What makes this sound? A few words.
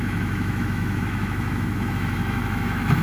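tractor engine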